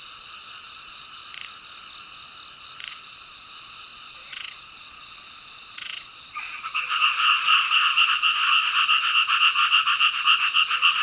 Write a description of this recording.
Frogs chirping, Early morning, Zoom H2n MS+XY